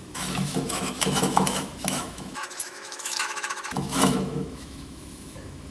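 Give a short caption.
Rusty cast-iron Craftsman bench grinder being taken apart by hand: metal parts rubbing, scraping and clinking in a string of short separate sounds.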